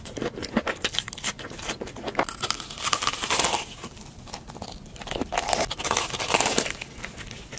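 Close-miked crunching of a fried, red crumb-coated corn dog being bitten and chewed: dense crackling crunches of the crispy crust, coming in clusters.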